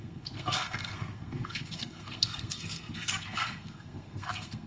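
A hand mixing thick, watery curry masala in an earthen pot: faint, irregular wet squelches and small splashes.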